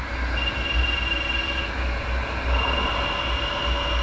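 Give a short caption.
MAX light rail train running along the track.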